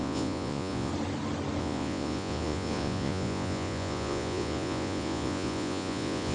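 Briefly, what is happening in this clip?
Inside an Alexander Dennis Enviro400 hybrid double-decker bus on the move: a steady drivetrain hum and road noise.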